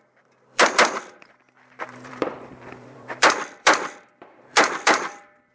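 AR-15 rifle fired in quick pairs of shots, each crack with a short ringing tail: three double shots one to two seconds apart, then another shot near the end.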